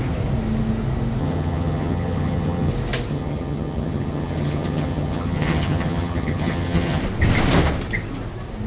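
An older city transit bus running, heard from inside its cabin: a steady engine and drivetrain drone, with a short whine starting about half a second in. Between about five and a half and eight seconds in come a run of rattles and knocks from the body as it rides rough.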